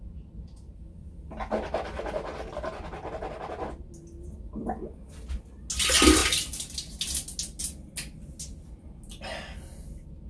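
A man gargling a mouthful of water for about two seconds, then spitting it out in a loud spray about six seconds in, followed by a few small clicks.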